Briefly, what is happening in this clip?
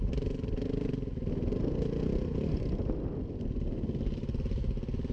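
Yamaha WR-F four-stroke single-cylinder enduro bike engine heard from the rider's helmet, revving up and down over rough trail, with clattering knocks from the chassis and stones.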